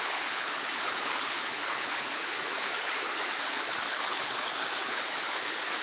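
Fast-flowing stream current rushing steadily.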